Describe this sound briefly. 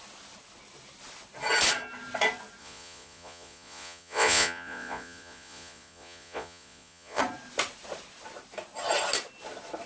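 Sharp steel-on-steel clanks at a heavy bench vise.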